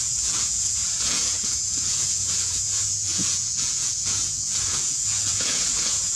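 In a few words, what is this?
hoe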